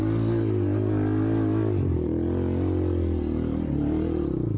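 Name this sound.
motorcycle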